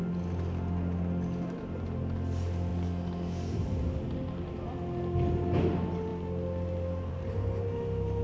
Aalst, België - Aalst bells
The Aalst church bells and terrible distant sound of the local market (but all the city is like that).